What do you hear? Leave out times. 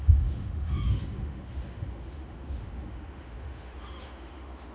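Thunder.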